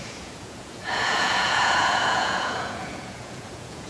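A woman's single audible breath, about two seconds long, starting sharply about a second in and fading away, over faint room tone.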